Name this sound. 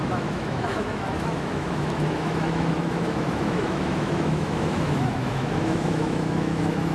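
machine hum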